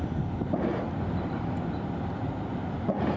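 Steady low mechanical rumble, like heavy machinery or a running engine, with three short sharp clicks.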